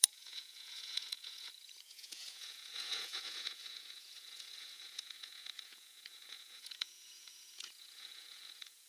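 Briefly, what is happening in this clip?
Rustling and crinkling handling noise close to the microphone, swelling and fading, with a few sharp clicks.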